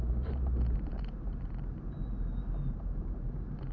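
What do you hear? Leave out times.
A car's engine and road rumble heard from inside the cabin as it pulls away and drives slowly.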